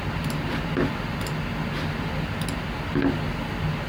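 Two faint computer mouse clicks, about a second in and again near the end, over near-silent room tone.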